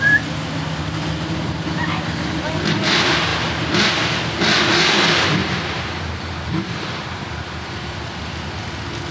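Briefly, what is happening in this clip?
Mud bog truck's engine idling and revving in short bursts.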